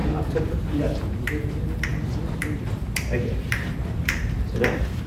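Finger snaps keeping a steady beat, a little under two a second, setting the tempo for a tune.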